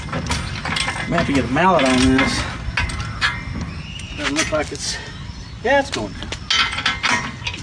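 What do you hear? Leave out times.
Socket ratchet clicking in short spurts and metal tools clinking against the steel swing-arm frame while the bolt joining the swing-away arm to the carrier is tightened, with a few louder metallic knocks.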